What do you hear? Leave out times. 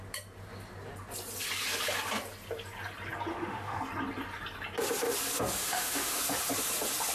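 Dishes being rinsed at a kitchen sink: light clinks as a glass bowl is handled.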